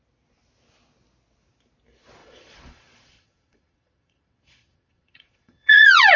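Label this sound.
elk call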